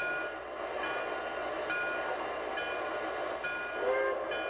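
The sound system of an M.T.H. 384E Blue Comet model steam locomotive playing a locomotive bell, struck about once a second, over a steady hiss.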